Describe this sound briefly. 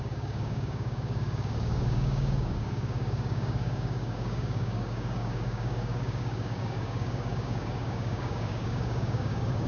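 Forklift engine running steadily as the mast is lowered to tilt a vertical baler over.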